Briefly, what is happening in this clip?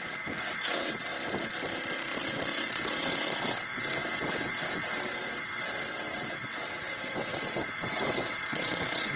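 Wood lathe running with a steady motor whine while a gouge cuts into a spinning green log blank, a continuous rasping cut that throws off shavings. The cutting noise breaks off briefly many times.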